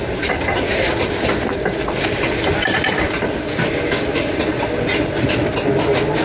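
Irregular clinks and knocks of a metal ladle against a soup pot and bowls as soto is dished up at a street stall, with one sharp clank about three seconds in, over a steady background hum.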